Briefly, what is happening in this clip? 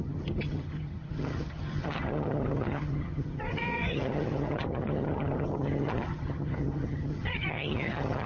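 Steady wind buffeting the microphone of a rider's camera as the horse moves at speed across open ground, a dense low rushing noise.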